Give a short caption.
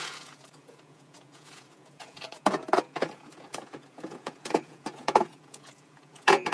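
Hard plastic and ceramic pieces clicking and knocking as a plastic hamster cage and carrier are handled and set up, with bowls set down.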